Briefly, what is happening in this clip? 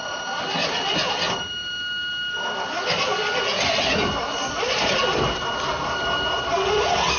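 Axial RC rock crawler's electric motor and geared drivetrain whining in stop-start bursts as it is throttled on and off, with clicks and knocks of the tyres and chassis on wooden slats and rocks.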